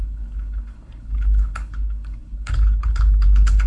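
Typing on a computer keyboard: a few scattered keystrokes at first, then a quicker run of keys in the last second or so, over a steady low hum.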